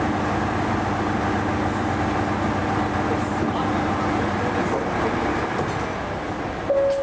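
JR Shikoku 2600 series diesel railcar standing at the platform, its engines idling with a steady rumble and hum. About six and a half seconds in there is a sudden clunk followed by a short steady tone.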